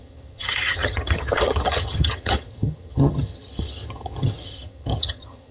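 Pages of a picture book being turned and the book handled: papery rustling with quick clicks for a few seconds, then a few soft knocks.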